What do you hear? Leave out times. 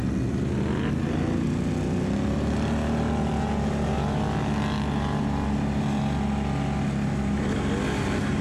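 ATV engine running hard, its note rising and falling with the throttle.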